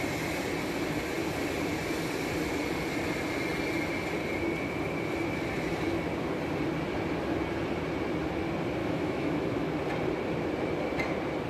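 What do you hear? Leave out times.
Stone-processing machine running steadily as a stone slab is carried through it on a wet conveyor belt and rollers: a continuous mechanical drone with a thin high whine.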